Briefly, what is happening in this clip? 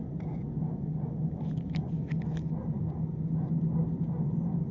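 Airbus A320 cabin while the airliner taxis: steady hum and rumble of the jet engines and rolling airframe.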